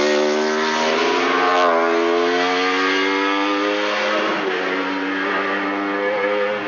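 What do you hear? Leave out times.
Wolf Thunder sports-prototype race car's engine at full effort on a hill-climb course, revving up and dropping back in pitch again and again.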